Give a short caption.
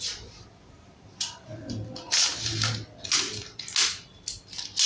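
Yunteng VCT-1688 tripod-selfie stick being handled: irregular sharp clicks and clacks of its legs and telescoping pole sections, with a few longer sliding scrapes as sections are pulled out.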